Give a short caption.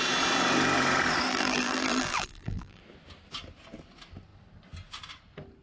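Power drill boring holes in the Unimog cab's sheet-metal body for the exhaust stack's clamp mounts.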